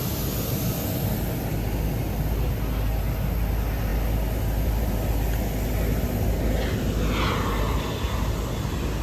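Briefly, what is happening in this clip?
Airliner cabin noise as an Airbus A330 taxis.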